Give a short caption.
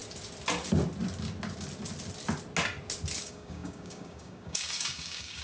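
A clothes hanger falling and clattering.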